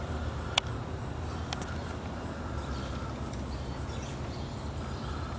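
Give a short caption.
Steady low rumble of distant traffic.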